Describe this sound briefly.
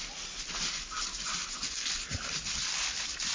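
Small bronze belt mount being scrubbed clean by hand. It gives a dry, scratchy rubbing, first in a few uneven strokes.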